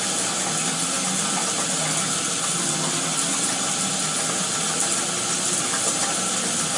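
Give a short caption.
Bath tap running, a steady stream of water pouring into the tub.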